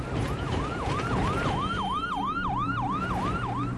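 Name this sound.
police siren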